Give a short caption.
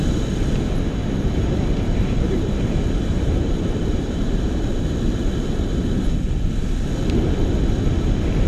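Wind on the microphone of a camera carried by a paraglider in flight: a loud, steady, low rumble of rushing air.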